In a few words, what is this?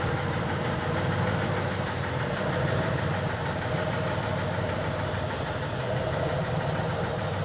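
truck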